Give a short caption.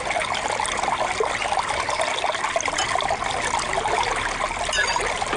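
Shallow stream babbling and trickling over rocks, a dense steady rush of water.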